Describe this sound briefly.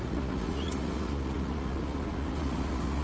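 Steady in-cabin road noise from a moving car: a low rumble of engine and tyres with tyre hiss on the wet road surface, and an engine hum that shifts in pitch now and then.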